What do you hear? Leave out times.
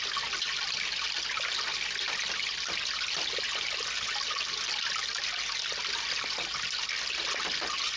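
Water trickling steadily over a small stone cascade, with scattered light clicks.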